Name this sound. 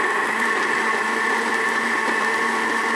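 blender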